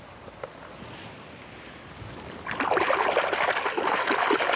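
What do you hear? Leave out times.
Shallow water lapping steadily.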